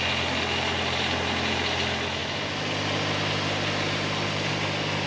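Kubota BX1870 subcompact tractor's three-cylinder diesel engine running steadily as the tractor backs away from its detached front-end loader. About two and a half seconds in, the pitch of its hum shifts.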